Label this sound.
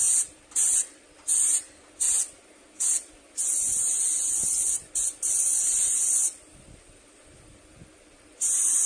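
airbrush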